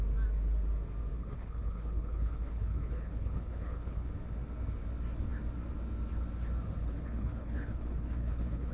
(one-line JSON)
{"title": "Fuxing N. Rd., Zhongshan Dist. - Brown Line (Taipei Metro)", "date": "2014-04-03 13:01:00", "description": "from Zhongshan Junior High School station to Zhongxiao Fuxing station", "latitude": "25.05", "longitude": "121.54", "altitude": "25", "timezone": "Asia/Taipei"}